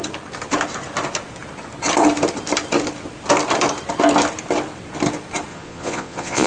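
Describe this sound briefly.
Irregular small clicks, taps and rattles of a plastic servo and metal pushrods being fitted by hand into the wooden servo tray of a model airplane fuselage, with some taps sounding hollow in the fuselage.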